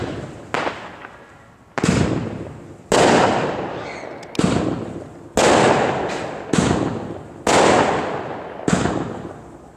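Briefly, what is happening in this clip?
Category 2 consumer firework cake firing shot after shot.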